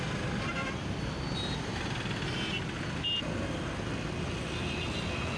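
Steady road traffic noise, with a few short, high vehicle horn toots.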